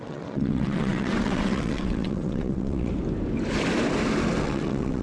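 Wind buffeting the microphone with river waves washing against a rocky bank: a steady rumbling noise that gets louder about half a second in and swells once near four seconds.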